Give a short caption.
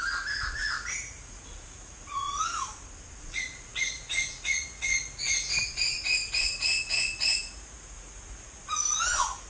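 Asian koels calling: short hooked whistled notes, and runs of quick repeated notes, one of which climbs steadily in pitch.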